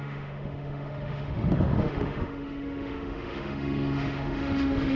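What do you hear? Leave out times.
Propeller engine of a low-flying crop-dusting airplane passing overhead.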